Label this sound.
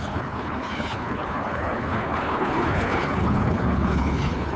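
car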